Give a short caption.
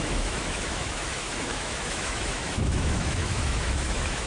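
Heavy rain falling steadily, with thunder.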